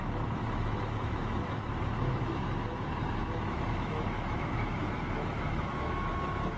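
Concrete mixer truck standing still with its diesel engine running steadily and the mixer drum turning, a continuous low rumble. A short high tone sounds twice near the end.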